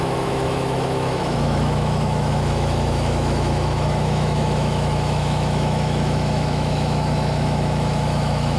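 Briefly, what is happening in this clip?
Portable band sawmill running, its engine working as the band blade cuts a board from a yellow birch cant.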